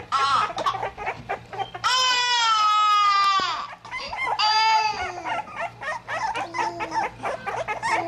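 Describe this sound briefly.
Pitbull puppies yelping and whining in quick, high cries while they wrestle.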